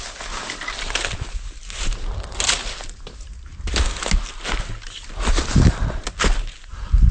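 Footsteps crunching and rustling through a thick layer of dry fallen leaves, in an uneven walking rhythm.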